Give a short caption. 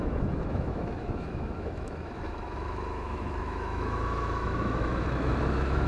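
Motorcycle engine running while being ridden.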